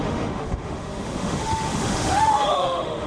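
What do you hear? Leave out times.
Wind rushing over the microphone and the rumble of a steel flying roller coaster train running along its track, with riders yelling a few times.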